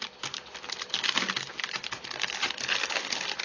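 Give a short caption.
Clear plastic wrapping crinkling and crackling as a shrink-wrapped pack of cardboard player dashboards is opened and unwrapped.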